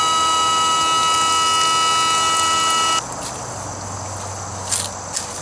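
Electric power-trim pump of an OMC King Cobra sterndrive running with a steady whine as the outdrive trims down, then cutting off suddenly about two and a half seconds in.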